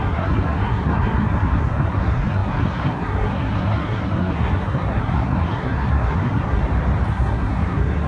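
Steady outdoor ambience: a low rumble with some hiss, unchanging throughout.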